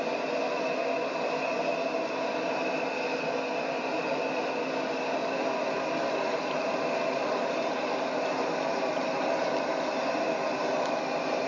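Shrimp deep-frying in a wok of hot oil, sizzling and bubbling as handfuls are dropped in, over the steady roar of a gas wok burner. The sizzling grows louder and hissier near the end as the oil froths up around the shrimp.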